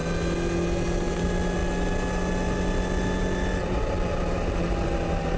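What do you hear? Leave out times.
Kawasaki Z900RS inline-four engine pulling at road speed through its stock full exhaust system, heard from the rider's seat with rushing noise underneath.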